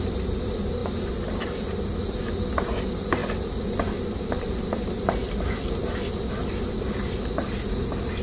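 Thick sago and pandan mixture simmering in a nonstick pan as it is stirred with a wooden spatula: a faint low rumble with scattered small pops and scrapes. A steady high-pitched whine runs underneath.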